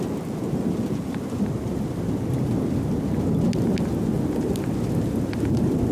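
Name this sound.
thunder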